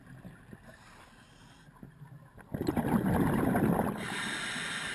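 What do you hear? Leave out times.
Scuba diver breathing through a regulator underwater.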